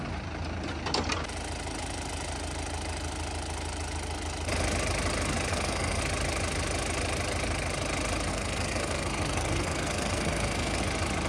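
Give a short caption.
Tractor diesel engine running.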